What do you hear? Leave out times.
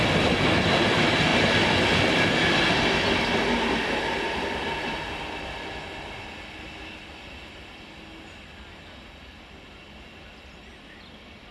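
InterCity 225 Mark 4 coaches passing close at speed: a loud rush of wheel and rail noise with a steady high ringing.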